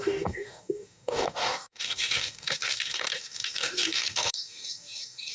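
A large knife cuts crisply through a green bell pepper on a plastic cutting board, a few strokes. About two seconds in, a dense run of sharp crackles follows, from a wood and dry palm-leaf fire burning under a pot. Near the end this gives way to faint bird chirps.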